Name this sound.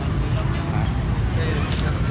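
rumble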